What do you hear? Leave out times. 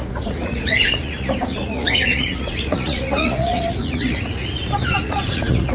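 Backyard chickens clucking amid a dense chatter of short, high chirping calls, with a few louder calls standing out now and then.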